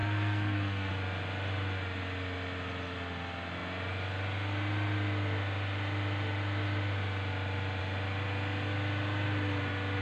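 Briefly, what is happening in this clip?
Toyota Innova's engine running at raised, held revs, heard at the exhaust.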